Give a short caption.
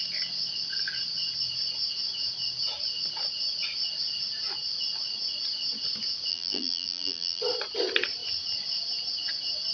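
Insects chirping steadily in a fast, pulsing high trill, with scattered brief clicks and soft knocks from children eating.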